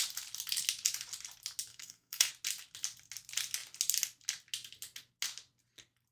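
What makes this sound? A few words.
card pack wrapper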